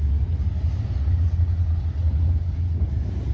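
Wind buffeting the camera microphone: a loud, uneven low rumble that flutters throughout.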